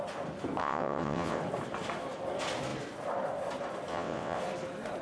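Bowling alley din: balls rolling on the wooden lanes and pins clattering, with a sharp pin crash about two seconds in and another near the end.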